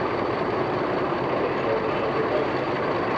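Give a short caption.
Two Class 50 diesel-electric locomotives with English Electric V16 engines working under power at the head of the train, heard from an open carriage window: a loud, steady mix of engine noise and the running noise of the train.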